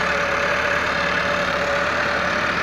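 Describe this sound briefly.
Massey Ferguson 385 tractor's four-cylinder diesel engine running steadily under load, driving a rotavator through the soil.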